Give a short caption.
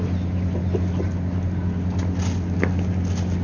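Puppies playing and scuffling, with scattered light crackles and rustles as they tussle over a plastic bag, over a steady low hum.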